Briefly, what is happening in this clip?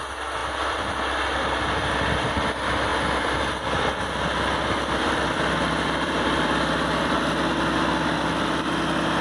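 Massey Ferguson tractor's diesel engine running steadily under load while it pulls a disc harrow through dry soil.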